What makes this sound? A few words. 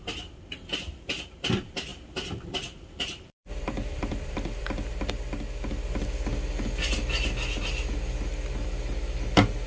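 ticking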